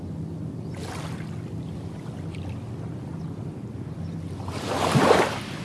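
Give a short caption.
Small waves of a calm sea breaking on a sandy beach.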